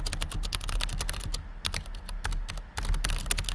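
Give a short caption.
Fingers typing continuously on a low-profile chiclet-key computer keyboard: a fast, irregular patter of soft key clicks.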